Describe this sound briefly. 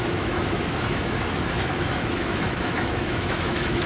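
Steady mechanical rumble with a constant low hum, from industrial machinery running nearby.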